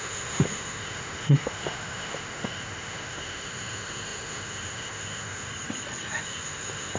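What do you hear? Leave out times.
Crickets chirring steadily at several high pitches, faintly.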